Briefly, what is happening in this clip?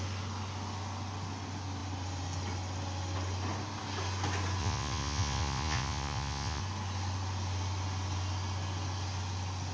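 Kobelco excavator's diesel engine running steadily with a low drone, with a few short knocks from the machine.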